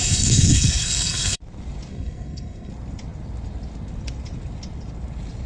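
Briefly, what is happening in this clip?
Bell pepper pieces sizzling in a hot metal pan over a campfire while they are turned.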